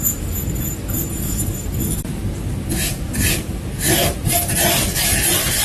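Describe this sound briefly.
Stiff bristle brush scrubbing thin oil paint onto oil paper.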